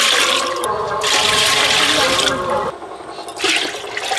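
Water poured from a steel mug into an aluminium cooking pot, splashing as it hits the pot, in three pours with short breaks between them.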